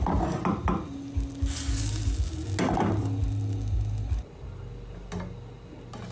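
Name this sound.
frying pan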